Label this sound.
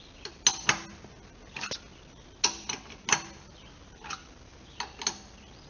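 wrench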